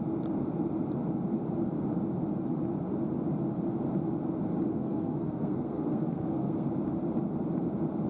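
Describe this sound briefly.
Steady cabin roar of a Boeing 737-800 airliner in flight: the jet engines and airflow heard inside the cabin from a window seat over the wing, a loud even rush that does not change.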